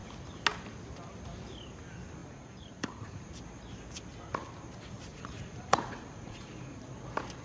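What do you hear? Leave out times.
Tennis balls struck back and forth in a baseline rally on a hard court.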